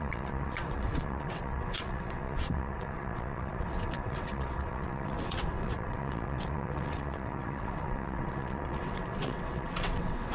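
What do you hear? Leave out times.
Scattered knocks, clicks and scrapes of tools and counter-flashing pieces being handled on a tarp.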